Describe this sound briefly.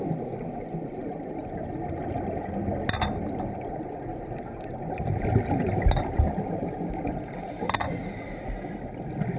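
Muffled underwater sound of scuba diving: a low, churning rumble of regulator exhaust bubbles that swells and fades, with a few sharp clicks.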